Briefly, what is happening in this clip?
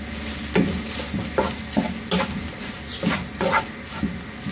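Tuna fried rice sizzling in a frying pan while a wooden spatula stirs and turns it.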